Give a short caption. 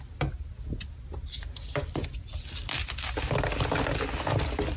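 Blocks of dyed gym chalk crushed and crumbled in the hands: a dense run of crunching and powdery crackling with sharp snaps.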